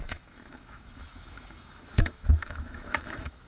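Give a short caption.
Water rushing and splashing around a windsurf board sailing over chop.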